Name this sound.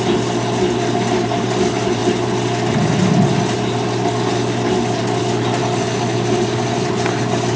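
aquarium pump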